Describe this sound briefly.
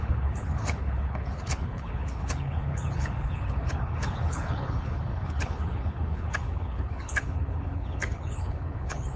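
Fixed-blade knife whittling a wooden stick: a long run of short, sharp shaving and scraping cuts as bark and wood are carved off. Birds chirp briefly now and then over a steady low background rumble.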